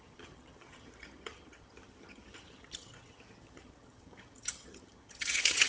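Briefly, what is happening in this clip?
Hard-shell beef tacos being bitten and chewed, with crisp shell crunches scattered throughout.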